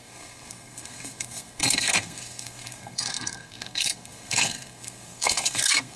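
Small crafting handling noises: a roll of double-sided tape and card being picked up and set down on a cutting mat, giving several short clicks and rustles. They start about one and a half seconds in.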